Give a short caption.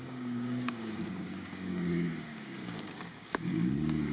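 Jeep Wrangler Unlimited's engine working off-road at low speed, its note sagging.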